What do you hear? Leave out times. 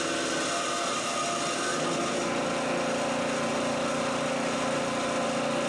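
Chicago Electric 7 HP portable generator pull-started on choke: the recoil starter clatters through a pull and a half.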